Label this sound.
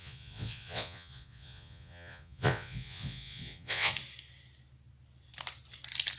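card pack wrapper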